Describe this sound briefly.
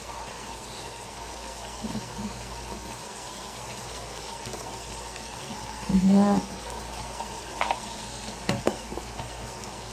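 Chicken pieces sizzling steadily in a wok as they brown in a little oil, before any water is added. A few short knocks and clatters of a spatula against the pan break through.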